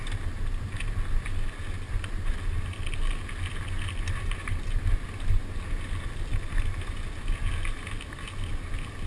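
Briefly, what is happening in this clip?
Mountain bike riding a rough dirt trail: a steady low rumble of wind on the microphone and the tyres rolling, with frequent small clicks and rattles from the bike over the bumps.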